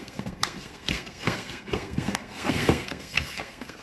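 Cardboard box and packaging being handled and opened by hand: irregular scrapes, rustles and light knocks of cardboard.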